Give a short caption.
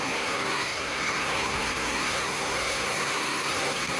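Steady rushing noise.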